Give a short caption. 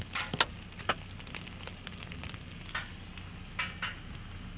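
Scattered raindrops ticking and clicking irregularly on a vehicle during a thunderstorm, over a steady low hum.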